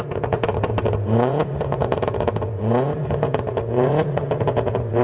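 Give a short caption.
A turbocharged 2.0-litre Z20LET four-cylinder engine in a tuned Vauxhall Astra van starts up.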